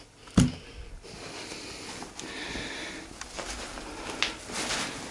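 Handling noise from gear and a backpack being moved about: a sharp knock about half a second in, then rustling with a few light clicks.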